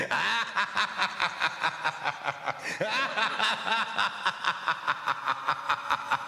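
Rapid, evenly paced laughing, about six 'ha's a second, starting just after a brief moment of silence and keeping up without a break.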